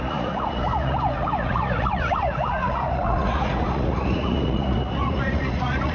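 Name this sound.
siren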